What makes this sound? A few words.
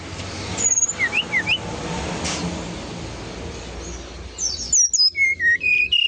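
flycatcher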